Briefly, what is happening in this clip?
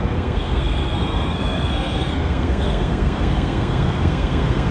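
Steady low rumble of a moving vehicle.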